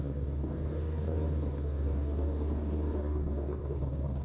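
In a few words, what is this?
car engine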